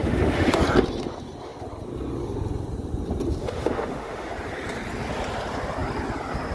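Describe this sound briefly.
Road vehicle noise with a low wind rumble and no clear engine note.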